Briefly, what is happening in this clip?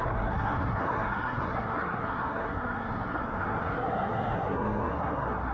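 Road traffic passing: tyre hiss of cars swelling and fading several times in turn over a steady background rush.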